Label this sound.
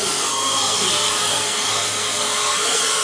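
workshop tool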